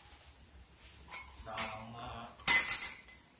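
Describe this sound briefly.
A utensil clinking against a drinking glass.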